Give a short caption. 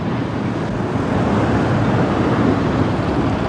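Steady traffic rumble with wind noise, as cars drive slowly through port car lanes.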